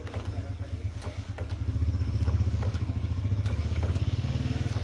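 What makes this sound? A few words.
engine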